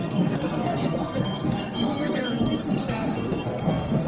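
Bells on the draught horses' harness ringing continuously as the team walks, over the voices of the crowd.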